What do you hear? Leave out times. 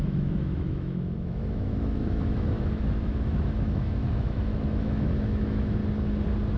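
Yamaha YZF-R3 parallel-twin engine running at steady highway cruising speed under the rider.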